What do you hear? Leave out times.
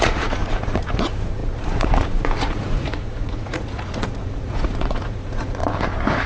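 Paper banknotes rustling and clear plastic binder pockets crinkling as cash is counted and handled in a cash-envelope binder, in a quick, irregular run of small rustles and ticks.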